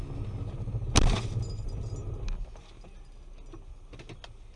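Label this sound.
car crash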